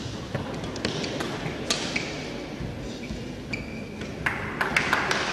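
Badminton singles rally: a string of sharp racquet strikes on the shuttlecock at irregular intervals, with short squeaks of court shoes on the court mat, echoing in a large sports hall.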